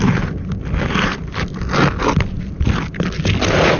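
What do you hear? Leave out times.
Irregular gritty crunches and scrapes of boots and gloved hands on asphalt roof shingles, with sharp clicks among them and a few longer scrapes.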